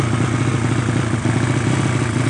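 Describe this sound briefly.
Yamaha Vega ZR engine, converted to about 200cc with a Yamaha Mio cylinder, running at a steady idle through an exhaust too small for it. The carburettor is still being set, and the builder judges the mixture lean.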